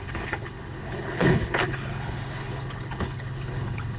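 A sharp knock on a plastic kayak's hull about one and a half seconds in, a smaller knock just after, and a few faint taps, over a low steady hum.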